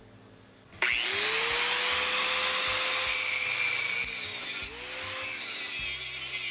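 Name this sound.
angle grinder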